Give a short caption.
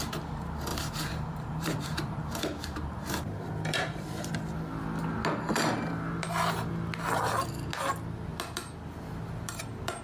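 Kitchen knife slicing chili peppers on a plastic cutting board: irregular sharp taps of the blade on the board, with a steady low hum underneath.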